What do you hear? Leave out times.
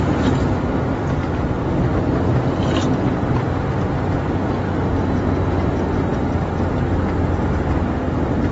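Steady engine drone and tyre noise heard inside the cabin of a 2005 Fiat Punto II, its 1.2-litre four-cylinder petrol engine pulling evenly while cruising.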